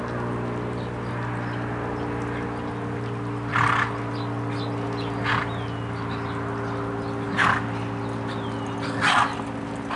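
A horse loping in a dirt arena, heard faintly under a steady low hum. Four short, breathy noise bursts come a couple of seconds apart, the last the loudest, and a few faint high chirps are heard.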